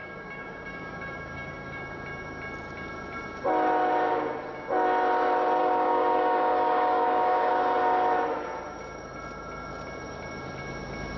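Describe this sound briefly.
Horn of an approaching BNSF diesel freight locomotive, sounded as a series of long, steady blasts with short breaks between them.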